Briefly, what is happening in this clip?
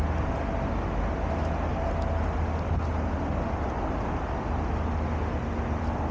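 Steady low outdoor rumble with a hiss above it and no distinct event.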